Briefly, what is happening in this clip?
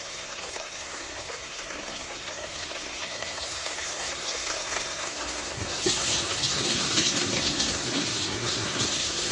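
Breaded catfish fillets sizzling and bubbling in hot frying oil in a skillet.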